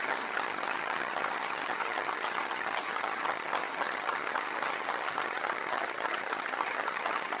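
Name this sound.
applause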